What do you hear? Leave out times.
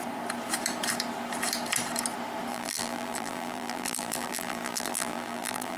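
Brass key sliding in and out of a Sargent six-pin lock cylinder, its pin tumblers clicking as they ride over the cuts. A string of sharp, irregular metallic clicks.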